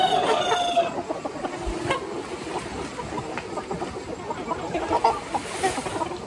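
A large flock of free-range chickens clucking and calling continuously, with a rooster's crow trailing off about half a second in.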